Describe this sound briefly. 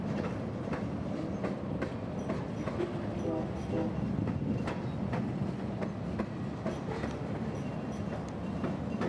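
Freight cars of a passing train rolling by: a steady rumble of steel wheels with repeated clicks as they cross rail joints.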